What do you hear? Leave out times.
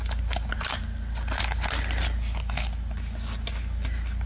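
Hands handling small bead-kit items, plastic bags and a paper sheet: a few scattered light clicks and soft rustling, over a faint steady low hum.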